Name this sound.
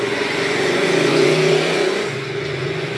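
engine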